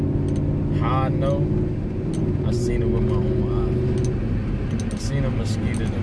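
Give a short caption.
Steady drone of a vehicle's engine and road noise heard from inside the cabin while driving.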